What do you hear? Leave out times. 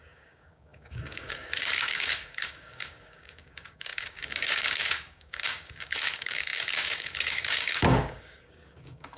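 Square-1 puzzle being turned fast in bursts: rapid plastic clicking and clacking as its layers twist and slice, with quiet gaps between bursts and a few single sharp knocks.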